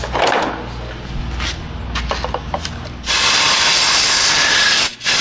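A few light clicks and knocks, then a steady hissing spray starting a little after three seconds in, which cuts off sharply near the end and gives one more short burst.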